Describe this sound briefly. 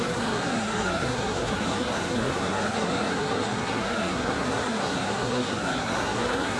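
Steady roar of glassworks furnaces and gas burners with a constant hum.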